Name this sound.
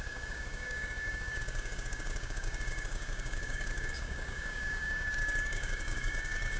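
RC helicopter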